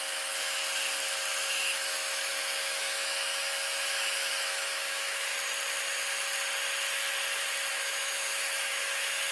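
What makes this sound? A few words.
angle grinder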